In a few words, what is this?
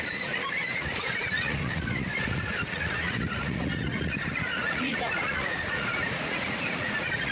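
birds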